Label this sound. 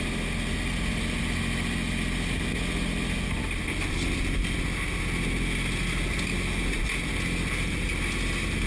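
boat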